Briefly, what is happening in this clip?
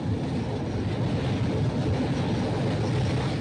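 Train running along the rails.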